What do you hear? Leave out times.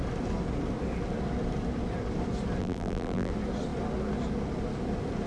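Steady low drone of an airport passenger bus running, heard from inside its cabin, with faint talk among the passengers.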